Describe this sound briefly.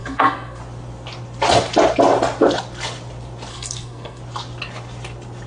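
Hands fitting a trading card into a one-touch magnetic plastic card holder: scattered clicks and plastic rustles.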